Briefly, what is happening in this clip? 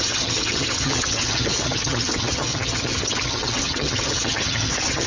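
Breaded green tomato slices frying in hot oil in a skillet: a steady bubbling sizzle full of fine crackles.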